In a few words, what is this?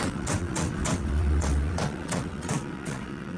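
chopping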